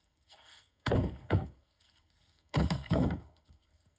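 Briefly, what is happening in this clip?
Four heavy thuds in two close pairs.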